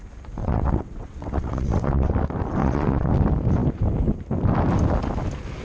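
Wind buffeting the microphone of a camera riding on a mountain bike at speed, mixed with tyre rumble and knocks and rattles of the bike over a dirt trail. It surges briefly about a second in, then stays loud from about two seconds until it eases near the end.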